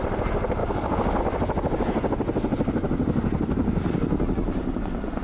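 RAF Chinook helicopter's tandem rotors beating with a rapid, pulsing thud (the 'wokka' blade slap), together with its engines, as it banks close overhead.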